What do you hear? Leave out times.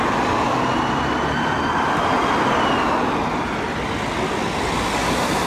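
Busy city road traffic, a steady wash of passing cars, vans and buses.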